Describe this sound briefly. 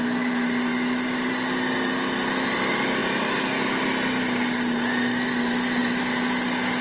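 An off-road 4x4 winching itself up a steep mud slope: one steady mechanical drone holding a nearly constant pitch, dipping slightly now and then.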